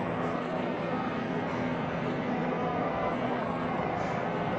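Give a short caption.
Heavy truck engine running steadily at constant speed, powering the crane boom that holds a wrecked car aloft on slings.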